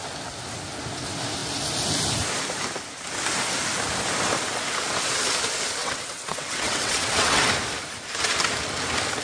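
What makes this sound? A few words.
palm fronds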